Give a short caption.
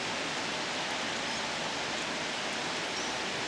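Steady rush of flowing water, an even, unbroken hiss.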